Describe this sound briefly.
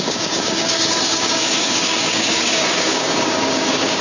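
Union Pacific diesel locomotive leading an autorack freight train as it approaches and passes.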